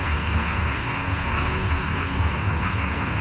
Mompós-Guataca, Mompós, Bolívar, Colombia - Ranas en la vía a Guataca
Al atardecer, en este sector inundaba del río Magdalena se escuchan los insectos, aves y ranas que habitan la zona.
May 2022